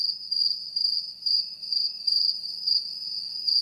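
Crickets chirping: a steady, high trill that pulses in quick, uneven chirps.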